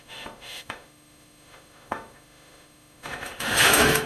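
A white plastic water-pipe assembly handled on a wooden board: a few light knocks, then about a second of scraping near the end as it is moved across the board.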